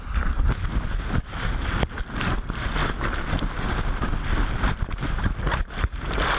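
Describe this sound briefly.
Whitewater of a big rapid rushing and splashing close on a kayak-mounted camera.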